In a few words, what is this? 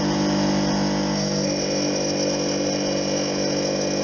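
hydraulic pump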